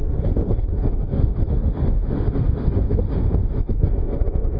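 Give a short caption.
Motorboat underway at speed: a steady engine and water rush, with wind buffeting the microphone.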